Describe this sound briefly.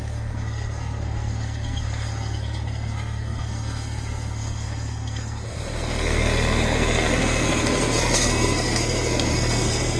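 Fiat 540 Special tractor's four-cylinder diesel engine running steadily while pulling a rotary hay rake.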